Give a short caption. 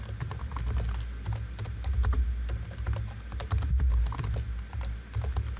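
Typing on a computer keyboard: quick, irregular keystroke clicks, with low thuds under the heavier strokes.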